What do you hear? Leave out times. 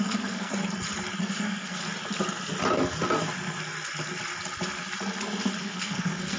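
Water and pasta poured from a pot into a metal colander in a sink, splashing in uneven spurts.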